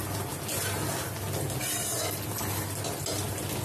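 A long steel ladle stirring thick kootu in an aluminium kadai, with soft scrapes against the pan and a gentle sizzle of the cooking dish; one sharp click about three seconds in, as metal taps metal.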